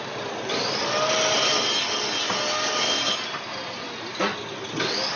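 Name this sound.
blowtorch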